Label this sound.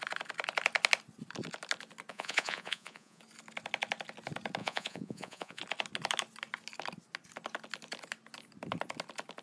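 cement tamping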